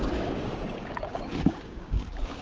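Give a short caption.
Sea water sloshing and swishing around people wading through the shallows as they haul a bait drag net, in uneven swells, with wind buffeting the microphone.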